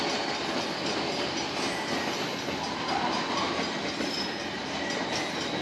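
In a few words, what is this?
freight train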